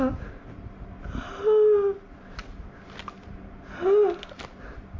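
Three short, high-pitched, wordless vocal cries, about two seconds apart, with a few light clicks and taps between them.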